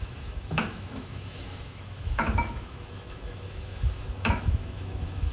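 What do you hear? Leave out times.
Chopsticks lifting boiled dumplings out of a pot into a ceramic bowl.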